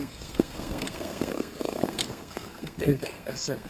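Paramotor harness gear being handled and adjusted: a few light knocks, then two short rasping rattles about one and a half seconds in.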